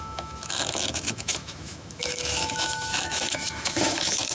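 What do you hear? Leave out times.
A paper envelope being slit open with a craft knife and handled.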